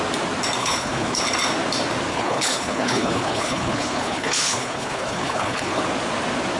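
A metal utensil scraping and clinking against a glass bowl while thick chocolate khoya dough is scraped out, with a few sharp ringing clinks in the first five seconds. A steady hiss runs underneath.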